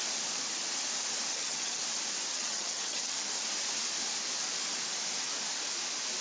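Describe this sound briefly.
Flood-swollen creek rushing in white water, a steady hiss of running water.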